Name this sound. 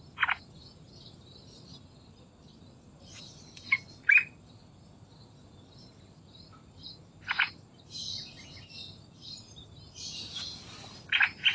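bulbul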